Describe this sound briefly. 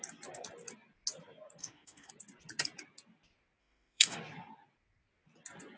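Computer keyboard typing in three quick bursts of keystrokes.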